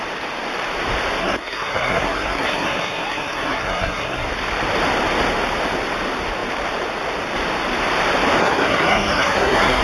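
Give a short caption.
Recording of ocean surf.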